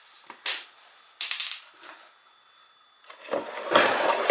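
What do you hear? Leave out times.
Hand tools and parts being handled beside an oil burner: scattered clinks and knocks.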